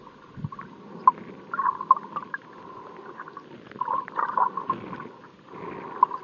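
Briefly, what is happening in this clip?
Muffled underwater water noise picked up by a camera in a waterproof housing just below the surface: sloshing and gurgling that surges unevenly, with scattered sharp clicks.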